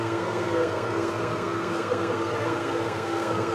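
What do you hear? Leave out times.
Steady multi-tone hum of supermarket refrigerated display cases and ventilation, unchanging throughout, with faint voices of other shoppers now and then.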